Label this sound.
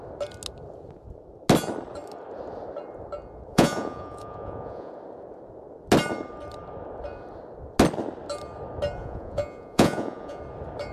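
revolver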